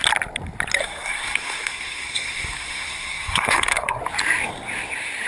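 Waterfall water splashing and pouring right over a GoPro camera, with sharp knocks and clatters as it bumps against wet rock, loudest about half a second in and again about three and a half seconds in.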